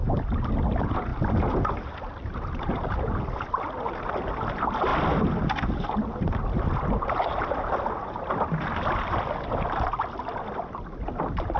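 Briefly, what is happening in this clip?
Water rushing and splashing along a one-person outrigger canoe's hull as it is paddled through choppy sea, with paddle strokes dipping into the water.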